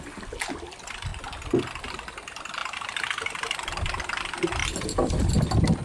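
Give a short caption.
A topwater lure splashing and plopping on the water surface as it is jerked back, with a few sharp pops.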